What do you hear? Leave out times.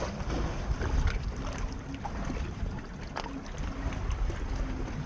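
Sea water lapping and splashing against an inflatable dinghy and the rocks beside it, with small sharp splashes throughout.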